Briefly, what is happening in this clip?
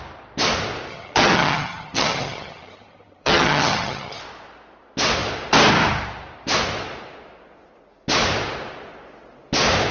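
Gunshots from a long gun, about eighteen in all, each with a long echoing tail.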